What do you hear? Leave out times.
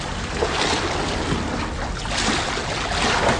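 Wind rumbling on the microphone over sea waves washing against a tetrapod breakwater, a steady rush with a few louder surges.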